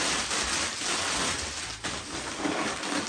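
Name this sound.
paper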